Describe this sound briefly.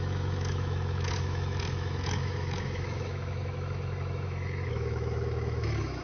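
Engine of a small vintage red tractor running steadily under way.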